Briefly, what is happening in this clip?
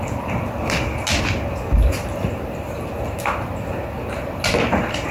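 Cats chewing dog jerky treats.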